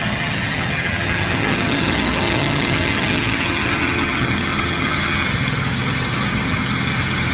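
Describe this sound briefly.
An engine running steadily at an even speed: a low hum with a constant hiss over it.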